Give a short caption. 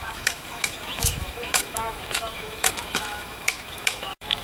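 A knife blade chopping into a hand-held woody root or stalk.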